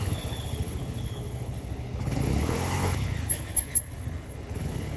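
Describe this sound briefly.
Street traffic.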